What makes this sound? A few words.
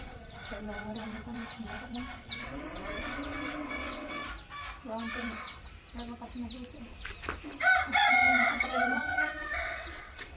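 chicken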